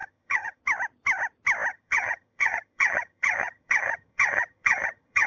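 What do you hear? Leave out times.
See-see partridge calling.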